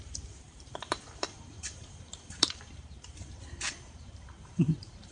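Two kittens eating from a small plastic tub: scattered small sharp clicks and taps of chewing and of the tub, the loudest a little under two and a half seconds in, over a low steady hum.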